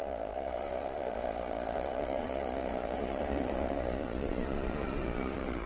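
Electric tram approaching and drawing up alongside the platform, its wheels rolling on the rails in a steady rumble that grows louder as it comes close.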